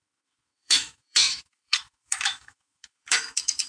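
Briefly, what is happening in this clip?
Click-type torque wrench with a socket on car lug nuts.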